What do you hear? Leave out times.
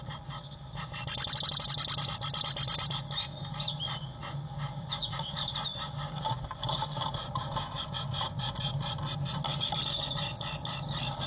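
Great tit scratching and pecking on the bare wooden floor inside a nest box, rapid scratchy clicks coming in spurts: the nesting wriggle that comes before nest building.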